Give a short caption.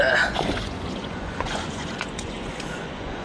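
Water splashing and sloshing as a small pike is drawn into a landing net and held there, with a few sharp knocks.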